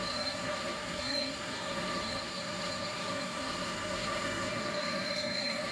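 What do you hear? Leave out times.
Caramba wet/dry vacuum cleaner running steadily while vacuuming a car's interior: a constant whine over the rush of sucked air.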